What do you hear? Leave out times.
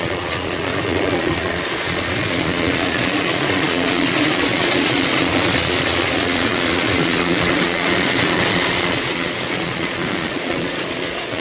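Märklin model trains running on metal track.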